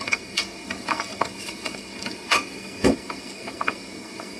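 Scattered small clicks and knocks of a plastic panel-mount fuse holder being pushed into and handled against a hole in a guitar amp's aluminium chassis, with a sharper click about two and a half seconds in and a heavier knock just after.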